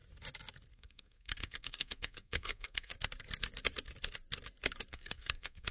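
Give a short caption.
Rapid computer keyboard typing: a dense, fast run of key clicks, broken by a few short pauses.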